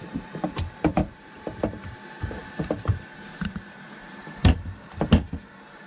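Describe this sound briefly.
Scattered knocks and clatter of a wooden cabinet access panel being pried off and handled.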